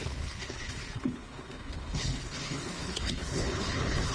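Wind buffeting the microphone of a riding cyclist's camera, with the low rumble of bicycle tyres rolling on pavement. A sharp click about a second in, and a few faint ticks near the end.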